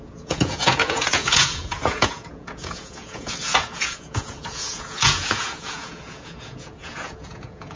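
Black cardstock sliding and rustling on a cutting mat, mixed with plastic clacks from a small paper trimmer being positioned. Two sharp knocks stand out as the loudest, about a second in and again about four and a half seconds in.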